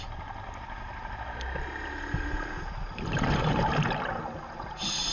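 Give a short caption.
A scuba diver's own open-circuit regulator, heard underwater.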